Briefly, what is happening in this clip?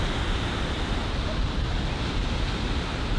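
Ocean surf breaking on a beach in a steady rush of waves, with wind buffeting the microphone.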